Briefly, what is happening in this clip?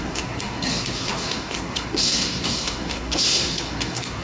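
Rapid, even ticking throughout.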